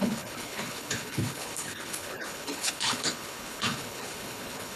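Small scattered clicks and taps of a Rap4 T68 paintball marker's parts being handled and fitted together, the two loudest about three seconds and nearly four seconds in.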